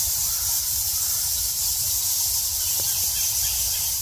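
A huge colony of Geoffroy's rousette fruit bats squeaking and chittering in a cave, a dense, continuous high-pitched din of countless overlapping calls.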